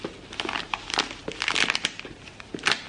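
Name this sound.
plastic container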